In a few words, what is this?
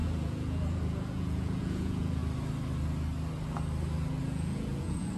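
vehicle engine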